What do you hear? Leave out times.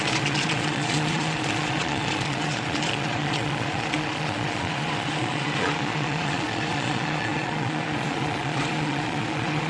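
A steady motor hum with a hiss runs under light clicks and scrapes of a spatula stirring noodles and cabbage in a frying pan.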